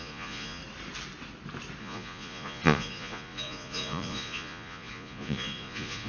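Czechoslovakian wolfdog puppies playing and scuffling, with scattered light clicks and brief high pings and one sharper knock about two and a half seconds in.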